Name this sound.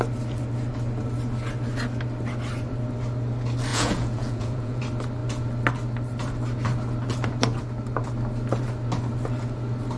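knife on cutting board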